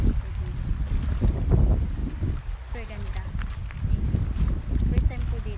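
Wind buffeting the microphone in an uneven low rumble, with small lake waves lapping and splashing against a rocky, pebbly shore.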